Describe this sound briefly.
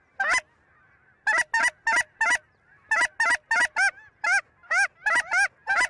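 Goose honking in quick loud runs of short honks.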